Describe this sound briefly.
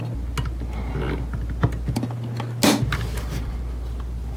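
Small clicks and taps of a white plastic grille being handled and pressed onto the red pressed-steel cab of a 1970s Tonka pickup.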